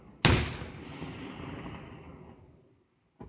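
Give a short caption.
Aerial firework shells bursting.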